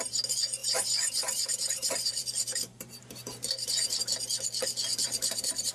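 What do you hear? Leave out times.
Fork whisking a raw egg in a ceramic bowl: rapid clicking and scraping strokes of the tines against the bowl.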